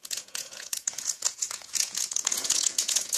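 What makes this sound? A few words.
card pack wrapper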